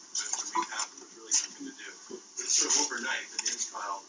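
Irregular clinking and clattering, like dishes and cutlery being handled, with one sharp clink about one and a half seconds in, over a faint low murmur.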